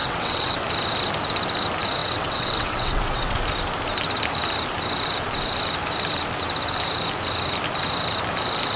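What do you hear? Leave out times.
Steady monsoon rain falling on trees and grass.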